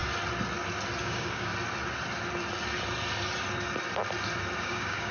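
Bathroom sink tap running in a steady hiss of water while she washes her face, with one short sharp sound about three and a half seconds in.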